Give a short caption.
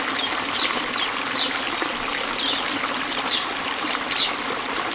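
Steady trickling and flowing water of a stream.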